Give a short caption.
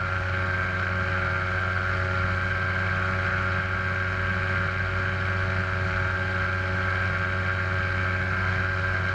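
Paramotor engine running steadily at one constant pitch, heard from the pilot's harness.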